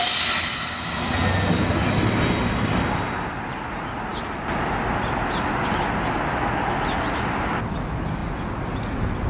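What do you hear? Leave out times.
Outdoor city ambience: a steady background rumble and hiss that changes at each cut between shots.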